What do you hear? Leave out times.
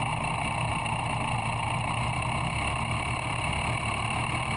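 Triumph Daytona T595's three-cylinder engine, breathing through a short 25 cm silencer, starts up abruptly and runs loudly.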